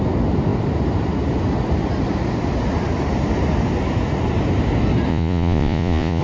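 Sea wind buffeting the microphone over the steady rush of breaking surf, a constant rumbling roar.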